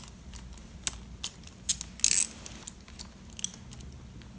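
Plastic wedges of a Rubik's Snake clicking as they are twisted and turned into place: a string of sharp, irregular clicks, with a longer rasping click a little after two seconds in.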